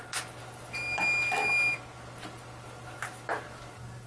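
Plastic spice bottles clicking and knocking as they are handled, capped and set down: two sharp clicks at the start, more in the middle, and two near the end. A steady high beep-like tone sounds for about a second partway through.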